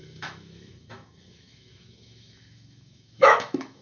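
A short, loud animal call about three and a half seconds in, with a brief sharper sound near the start, over a low steady hum.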